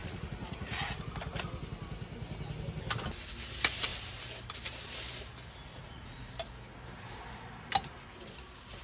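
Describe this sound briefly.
Espresso being prepared by hand: sharp clinks and taps of metal tools, cups and portafilter against the counter and equipment, scattered through.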